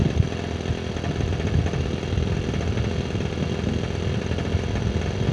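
O.S. FS-26S-CX four-stroke model glow engine in a 1/12-scale live diesel locomotive, idling steadily on methanol and castor-oil fuel.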